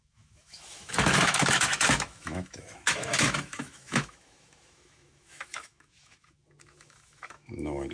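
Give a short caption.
Plastic toys clattering and knocking in a plastic storage tub as they are rummaged through and lifted out.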